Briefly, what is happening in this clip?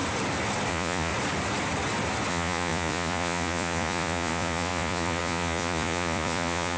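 Double-wire (Wire-O) forming machine running at high speed, a loud, steady mechanical noise with a very fast, even beat. It is forming wire loops continuously at roughly 1,100 loops a minute.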